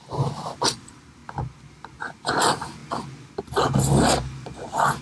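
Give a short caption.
Plastic painter's knife scraping and spreading thick white gesso across a canvas in a series of short, irregular strokes.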